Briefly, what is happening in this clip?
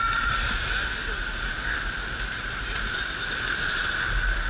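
Ambulance two-tone siren alternating between a lower and a higher note.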